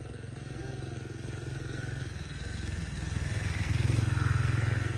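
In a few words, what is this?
vehicle engine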